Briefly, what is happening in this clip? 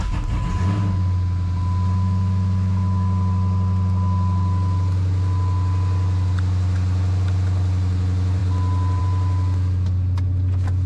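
Clicks and knocks of handling inside the car's cabin.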